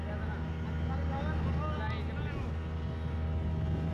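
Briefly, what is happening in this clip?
Speedboat's outboard motor running steadily at speed, a constant low engine drone.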